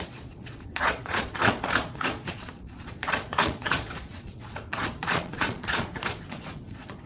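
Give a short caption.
A tarot deck being shuffled by hand.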